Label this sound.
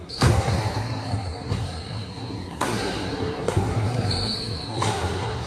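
badminton racket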